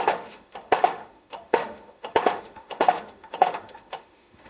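A steady series of metallic clanks, about one every 0.6 s and each ringing briefly, from a Dake hydraulic shop press being worked to press an outboard lower unit's forward gear and bearing together.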